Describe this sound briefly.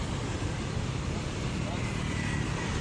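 Steady low rumble of road traffic at a roadside.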